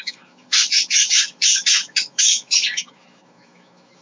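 A bird giving a quick series of about a dozen short, harsh calls, starting just under a second in and stopping at about three seconds.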